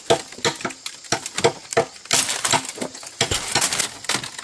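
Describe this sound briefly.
Sharp knocks and taps from bamboo being worked by hand.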